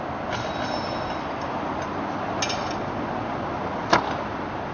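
Steady outdoor vehicle hum with a few light metallic jingles and clinks, and one sharp knock about four seconds in.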